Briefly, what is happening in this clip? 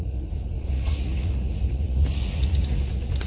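Mugunghwa-ho passenger train car rumbling low and steady as the train begins to pull out of a station.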